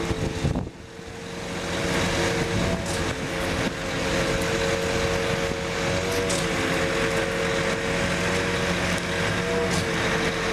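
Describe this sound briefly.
Concrete pump running steadily as it pushes concrete out through its delivery hose, a loud, even engine drone.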